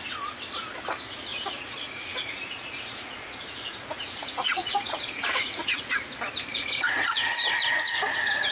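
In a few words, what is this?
chicken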